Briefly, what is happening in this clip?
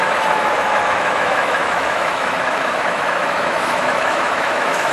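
Steady, even background noise like distant traffic or machinery, with no distinct events.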